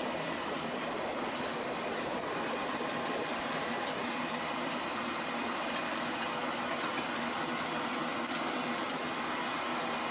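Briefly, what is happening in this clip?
Tractor engine running steadily under load while its rear-mounted drive harrow churns through a flooded rice paddy, puddling the mud. An even mechanical din with faint steady whining tones in it.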